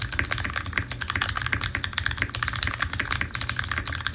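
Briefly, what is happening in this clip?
Continuous fast typing on an NK65 EE mechanical keyboard with lubed Ergo Clear tactile switches on an aluminium plate and GMK doubleshot ABS keycaps: a dense stream of keystrokes with the chalky, slightly plasticky sound of that board and switch.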